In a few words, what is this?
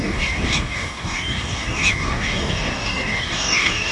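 bird flock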